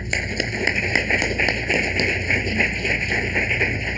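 Audience applauding. There are a few loud, separate claps in the first two seconds, then a softer, denser patter of clapping.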